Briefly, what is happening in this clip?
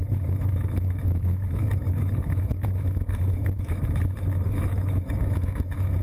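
Loud, steady low rumble of road vibration and riding noise picked up by a seat-post-mounted action camera on a moving bicycle, with city street traffic mixed underneath.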